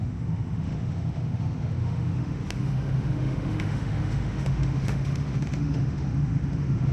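Steady low rumble of a mother cat purring while her kittens nurse, with a few faint clicks near the middle.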